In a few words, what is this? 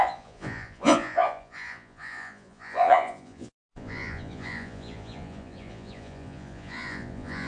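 dog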